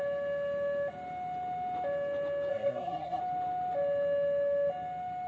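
Railway level-crossing warning alarm sounding a steady high–low two-tone signal, each tone held about a second, as the crossing closes ahead of a train.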